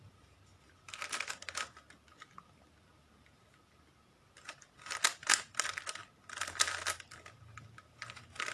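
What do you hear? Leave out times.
A plastic 3x3 Rubik's cube being turned by hand during a solve.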